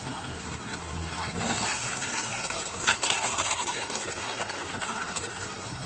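Propeller motor of a plywood RC Piper Cub model plane, running with a steady buzz while the model sits on the runway before take-off.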